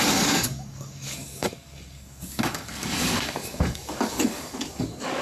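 Handling noise: a loud rubbing scrape lasting about a second, then several separate knocks and clicks as a hard case is touched and moved.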